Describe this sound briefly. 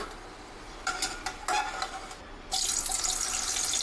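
Raw banana slices sizzling in hot oil in an aluminium kadhai, with clicks and scrapes of a steel slotted spoon against the pan.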